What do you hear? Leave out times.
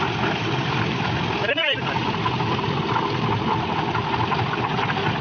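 Portable drum concrete mixer's engine running steadily with the drum turning, while the drum is tipped to discharge a batch of wet concrete.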